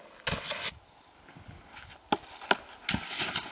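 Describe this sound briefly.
Snowboard scraping and landing on packed snow.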